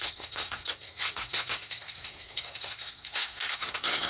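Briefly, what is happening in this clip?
Plastic knife scraped rapidly back and forth over a wax crayon resting on tin foil, a fast, steady run of scratchy strokes.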